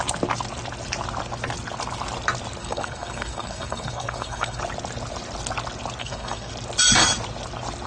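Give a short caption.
Chicken and sauce simmering in a pan, bubbling and crackling steadily over a low hum.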